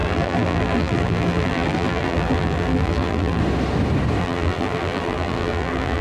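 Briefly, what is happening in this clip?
JR Shikoku 2000 series diesel train approaching on the rails.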